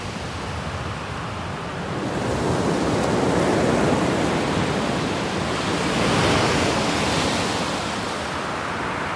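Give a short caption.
Small waves breaking and washing up a pebble beach.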